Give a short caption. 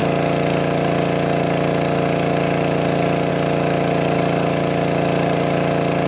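Small engine-driven water pump running steadily, pumping creek water out through its hose.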